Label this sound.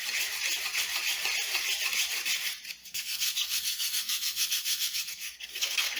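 hand tool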